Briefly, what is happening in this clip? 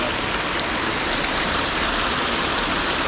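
Creek water rushing, a steady even hiss.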